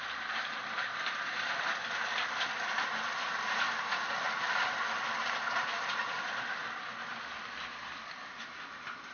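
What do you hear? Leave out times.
Homemade leaf shredder driven by a washing-machine motor, running with a continuous rattling noise of dense clicks as it chops dry leaves.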